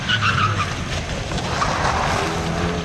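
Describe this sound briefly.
Car driven hard through a corner on a rally stage.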